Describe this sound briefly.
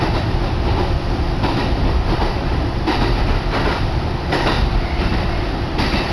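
A Kintetsu Yunoyama Line electric train running, heard inside the carriage: a steady low rumble with the clickety-clack of wheels over rail joints.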